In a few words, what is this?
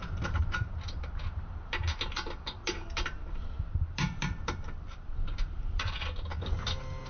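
car exhaust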